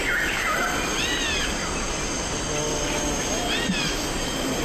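Jungle ambience: insects droning steadily in several high tones, with short arched bird chirps just after the start, about a second in, and again near four seconds.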